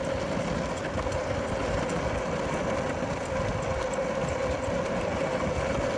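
Longboard wheels rolling fast downhill on an asphalt road: a steady rumble with a constant hum and scattered small clicks from the road surface.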